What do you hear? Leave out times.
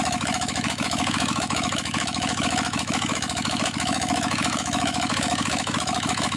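Single-cylinder Petter-type diesel engine starting.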